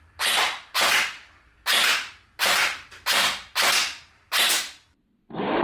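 FB M110 SASS electric gel blaster firing single shots, about eight sharp cracks roughly two-thirds of a second apart. About five seconds in, it switches to a continuous full-auto burst.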